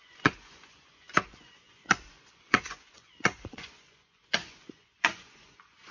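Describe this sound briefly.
Wood being chopped with a blade.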